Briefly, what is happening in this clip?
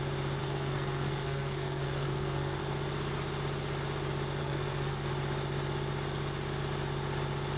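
Freshly overhauled 1930 Atlas Diesel monoblock compressor, type C2DKV, running steadily.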